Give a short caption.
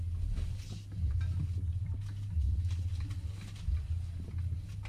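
Uneven low rumble of camera handling noise from a handheld camera being carried and swung about, with a few faint clicks and knocks.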